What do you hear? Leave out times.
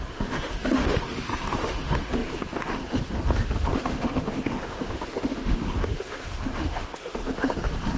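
Mountain bike rolling down a rocky, boulder-strewn trail: tyres crunching over loose stones, with frequent knocks and rattles from the bike and a steady low rumble underneath.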